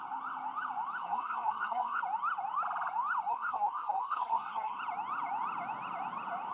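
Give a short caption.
An emergency vehicle siren winding down in a slow falling wail.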